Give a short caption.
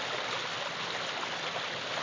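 Mountain valley stream flowing over rocks and small tiered drops, a steady, even rush of water.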